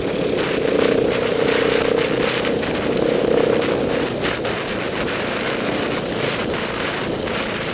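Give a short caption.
Off-road dirt bike's engine, heard from the rider's own bike, running under changing throttle.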